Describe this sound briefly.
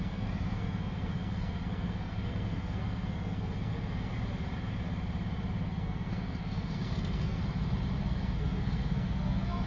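Heavy-haulage truck's diesel engine running steadily at low revs as the truck creeps slowly forward, a deep, even engine note.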